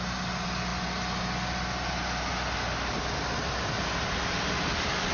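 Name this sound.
pump engine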